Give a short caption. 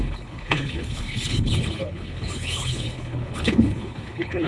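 Car engine and road noise heard from inside the cabin as the car drives along, a steady low rumble, with voices talking at times and a few light clicks.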